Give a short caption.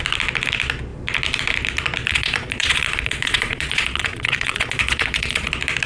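Fast typing on a KBDFans Tofu65 2.0 SE custom mechanical keyboard with an FR4 plate and PBT Cherry-profile keycaps: a dense run of keystroke clacks with brief breaks. It starts on stock Gateron Oil King switches with all foams installed.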